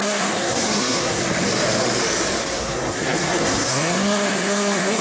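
Off-road 4x4's engine held at high revs under load, dropping off about half a second in, then revving up again near four seconds and easing off near the end. Its tyres spin and throw dirt as it climbs out of a steep ditch.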